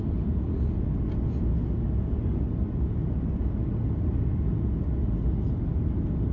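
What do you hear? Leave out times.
Steady cabin noise inside a Boeing 737 MAX 8 on final approach: an even, low rumble of its CFM LEAP-1B engines and the airflow past the fuselage, with no changes.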